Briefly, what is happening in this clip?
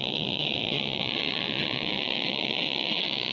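Steady rushing noise, even throughout.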